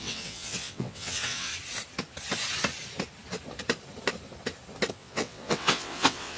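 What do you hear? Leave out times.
Small hand hoes chopping and scraping into hard, dry soil.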